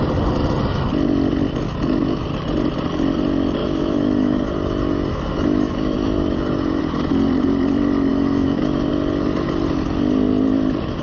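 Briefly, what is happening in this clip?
KTM 300 two-stroke enduro dirt bike engine running under changing throttle.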